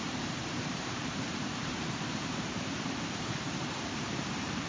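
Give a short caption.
Steady rush of a small forest waterfall and stream pouring over rocks.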